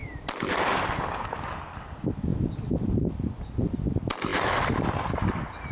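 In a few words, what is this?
shotgun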